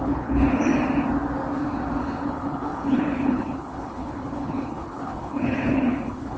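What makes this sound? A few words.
spoon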